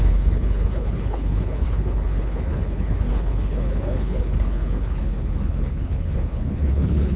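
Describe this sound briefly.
Inside a Volvo B12BLE bus on the move: its rear-mounted six-cylinder diesel and drivetrain run with a steady low rumble over road noise.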